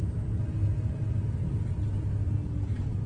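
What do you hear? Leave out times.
Heavy diesel engine of a loader running steadily under load, heard from inside its cab, as its front-mounted snowblower throws snow.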